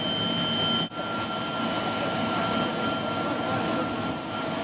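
Steady whine and rumble of a running aircraft turbine, with high steady whistling tones over a dense noise. The sound drops out briefly about a second in, then carries on the same.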